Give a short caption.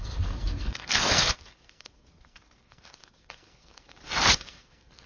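Three painting-material sounds in turn.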